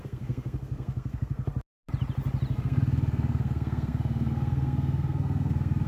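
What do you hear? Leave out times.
TVS Ronin 225's single-cylinder engine running steadily as the motorcycle rides along.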